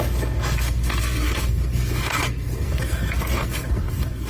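A few light knocks and scrapes from handling cardboard boxes of markers, over a steady low hum.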